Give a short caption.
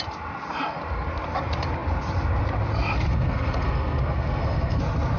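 Sewer inspection camera's push cable being drawn back onto its reel.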